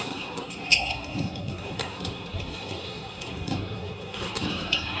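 Badminton rally: sharp racket strikes on the shuttlecock, two loud ones about a second apart near the start and another near the end, with shoes squeaking briefly on the court mat between them.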